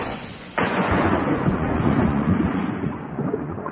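A person plunging into water: a sudden splash, a second sharper splash under a second in, then churning, rushing water that turns muffled about three seconds in.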